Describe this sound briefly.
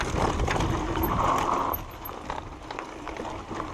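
Mountain bike riding down a rocky dirt trail: wind rumbling on the bike-mounted camera's microphone, with the clatter of tyres and frame over stones.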